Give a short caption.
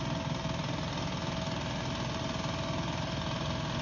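The small engine of a two-wheel hand tractor (power tiller) running steadily under load as it pulls through a muddy rice paddy.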